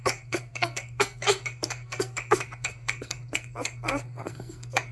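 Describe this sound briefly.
Newborn puppy suckling at a feeding-bottle nipple.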